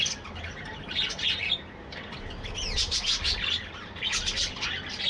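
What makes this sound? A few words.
budgerigar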